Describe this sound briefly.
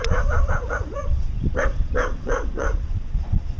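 A dog barking repeatedly, in quick runs of three or four barks.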